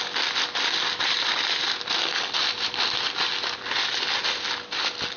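Sealed Mie Sedaap Goreng instant-noodle packet being squeezed and kneaded by hand: continuous crinkling of the plastic wrapper with crackling as the dry noodle block inside is crushed to pieces.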